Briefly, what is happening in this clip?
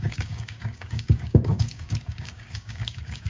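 Wooden pestle (tapoli) grinding and mashing garden eggs, onions and peppers in an earthenware grinding bowl (asanka).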